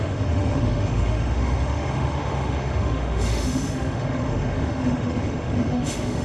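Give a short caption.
V/Line VLocity diesel multiple unit passing slowly over the level crossing: diesel engines running and wheels rumbling on the rails.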